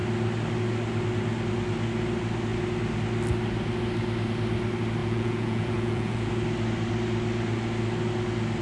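Steady low hum with a background hiss, like a running appliance or fan, with a faint click about three and a half seconds in.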